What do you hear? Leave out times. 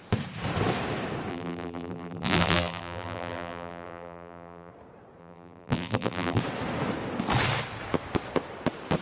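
Professional display fireworks going off: aerial shells booming and bursting in quick volleys, with trailing crackle and short lulls between.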